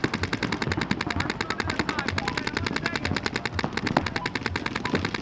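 Paintball markers firing rapid, even streams of shots, many a second without pause.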